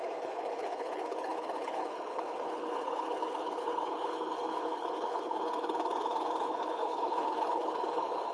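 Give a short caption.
G gauge model diesel locomotive pulling a wagon along the track, giving a steady mechanical running hum.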